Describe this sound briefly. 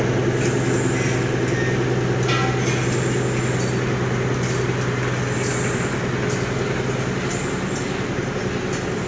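Scania R580's V8 diesel engine pulling a heavily loaded low loader away from rest.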